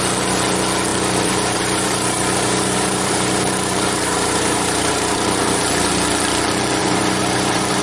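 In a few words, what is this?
sawmill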